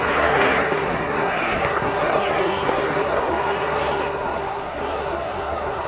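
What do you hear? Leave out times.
A distant engine droning steadily and slowly growing fainter.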